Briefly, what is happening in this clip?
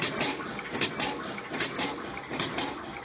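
Automatic single-head wire twisting and terminal crimping machine running continuously.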